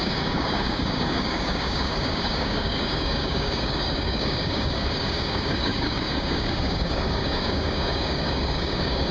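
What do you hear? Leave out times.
A long CSX freight train of loaded tank cars rolling past at close range: the steady noise of steel wheels running over the rails, without a break.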